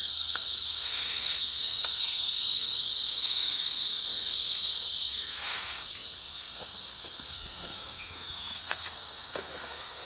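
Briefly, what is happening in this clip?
Dense chorus of rainforest insects.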